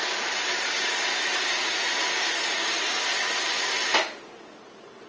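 iRobot Roomba 690 robot vacuum running with a steady hiss, then cutting off suddenly about three and a half seconds in as it is paused from the phone app.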